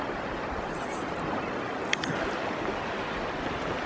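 Steady rushing of a flowing river's current, with a brief faint click about one and a half seconds in.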